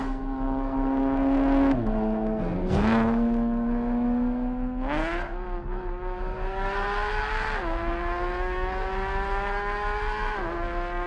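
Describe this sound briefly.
Porsche 991.1 GT3 RS's naturally aspirated 4.0-litre flat-six under acceleration, its pitch climbing steadily through each gear.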